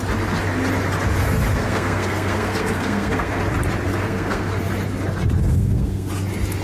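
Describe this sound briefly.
Open podium microphones carrying a steady low electrical hum.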